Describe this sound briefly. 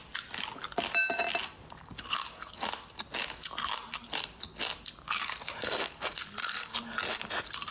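Close-miked crunching and chewing as crunchy food is bitten and eaten, many crisp bites in a row.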